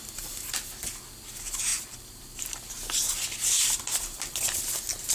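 A picture book being handled and opened, its cover and pages rustling, with a sharp click about half a second in.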